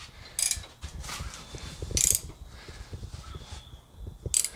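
Handling noise: light, irregular knocks and rustles, with three short hissing bursts, about half a second, two seconds and four and a half seconds in.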